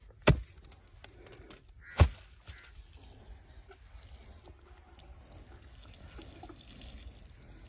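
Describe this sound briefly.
Hands working dry straw and wet mud along the top of a mud wall: scattered rustling and crackling.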